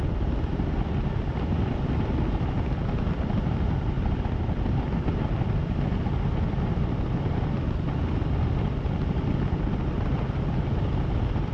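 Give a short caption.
Helicopter in flight: a steady, loud rush of rotor and engine noise that holds level without change.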